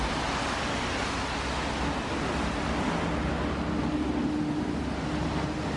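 Steady noise of street traffic on wet, rain-soaked roads, with a faint steady hum.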